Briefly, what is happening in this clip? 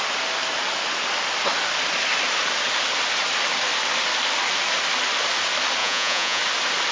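Steady, even rushing noise like falling water, unchanging in level.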